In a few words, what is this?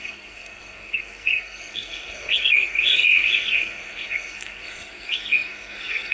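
bird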